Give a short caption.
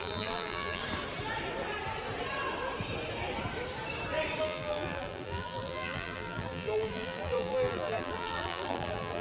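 A basketball bouncing on a hardwood gym floor during a game, mixed with the voices of players and spectators in a large hall.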